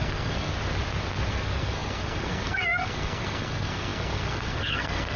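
Young kitten mewing: two short, high mews, one about three seconds in and another near the end, over a steady low hum.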